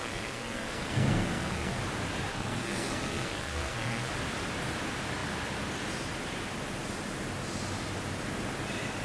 São Sebastião, Portugal - Igreja Matriz
The preaching sound at Igreja Matriz, and the reverberation architecture.
Açores, Portugal, 12 August 2019